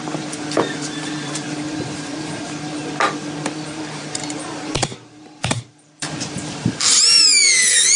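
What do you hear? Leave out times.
Makita 6413 electric drill boring into a wooden block.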